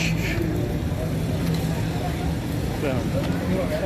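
Street ambience: a steady low hum, vehicle-like, with other people's voices in the background.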